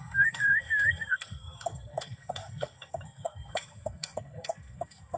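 Aseel chickens clucking in short, even notes, about three a second, over scattered clicks. The loudest sound is a quick run of four wavering, whistle-like notes about half a second in.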